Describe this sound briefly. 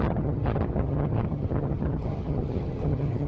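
Steady low rumble of road and engine noise inside a vehicle's cab moving at highway speed, with frequent small rattles and knocks from the cab.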